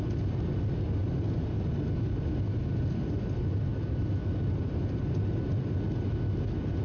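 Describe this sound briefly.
Airbus A321 jet engines running steadily at low taxi power, heard inside the cabin over the wing. The sound is a loud, even low drone with a faint steady high whine above it.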